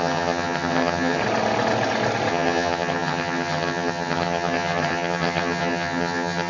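Turret milling machine running with its cutter taking a light skimming pass along the edge of a steel plate as the table traverses: a steady motor hum under a continuous cutting noise. This is a check pass to see how flat the machined edge is.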